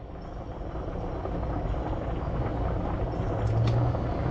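Olive oil pouring out of a plastic bottle into a nonstick frying pan, a low glugging rush that grows gradually louder.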